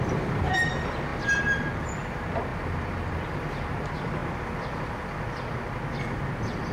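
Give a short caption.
Low, steady engine hum.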